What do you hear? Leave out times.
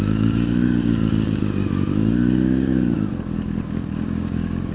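Motorcycle engine running at low speed through slow cone-slalom riding.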